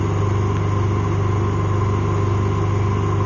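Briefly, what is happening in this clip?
Electric motor of a 20 L rotary evaporator rig humming steadily at a constant pitch, with a strong low hum and a fainter higher tone above it.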